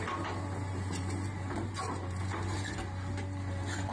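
JCB 380 tracked excavator's diesel engine running steadily under load, with irregular knocks and scrapes as a large marble block is shifted across the ground with its grapple.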